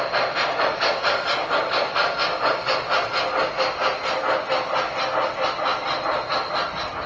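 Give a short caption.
MTH model steam train with a 2-8-0 locomotive running on its track, the freight cars rolling past.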